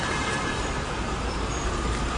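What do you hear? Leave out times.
City street traffic: a steady low rumble of passing vehicles.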